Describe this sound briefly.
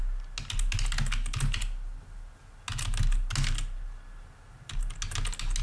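Typing on a membrane computer keyboard in runs of quick key presses broken by short pauses, with a dull low thud under the keystrokes.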